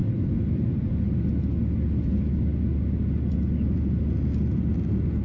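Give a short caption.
Cabin noise of a Boeing 737-800 climbing after take-off: its CFM56-7B turbofan engines and the airflow heard through the fuselage beside the wing, a loud, even, deep rumble with a few faint steady tones above it.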